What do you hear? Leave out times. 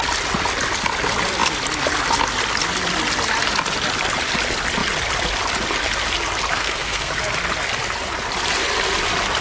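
Water gushing out of a hose pipe into a stone channel: a steady rush and splash of flowing water.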